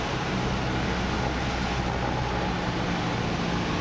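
Cessna 172's piston engine and propeller droning steadily inside the cockpit, mixed with airflow noise over the airframe, on final approach to land.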